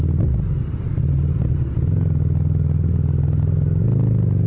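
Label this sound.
motorcycle engine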